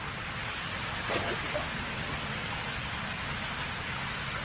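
Rock waterfall pouring into a pond, a steady rushing splash of water driven by two 3,200-gallon-per-hour pumps.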